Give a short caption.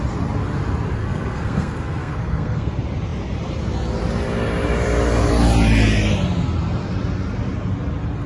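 Road traffic passing along a multi-lane street: cars drive by in a steady wash of tyre and engine noise.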